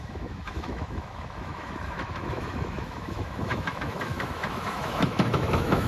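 Train running on the rails, its wheels clicking over the rail joints, growing louder as it approaches.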